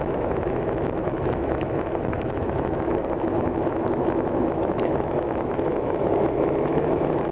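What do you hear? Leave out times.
A car being driven, heard from inside the cabin: steady road and engine noise, with a low hum that shifts in pitch now and then as the speed changes.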